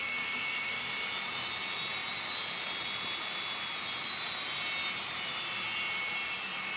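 Jet engine of the Aftershock jet fire truck running in place before launch: a loud, steady high whine over a rushing hiss, one tone rising a little and falling back midway.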